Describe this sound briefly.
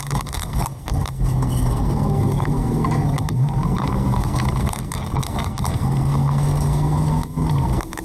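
A vehicle driving through city traffic: its engine and road noise, with a low engine tone that rises and falls as the speed changes, and rough buffeting on the outside microphone.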